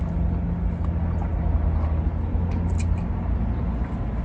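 Low steady hum inside a car's cabin, fading out about two and a half seconds in, with a few faint clicks.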